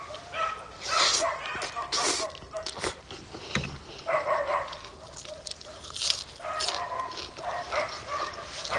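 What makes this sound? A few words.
dog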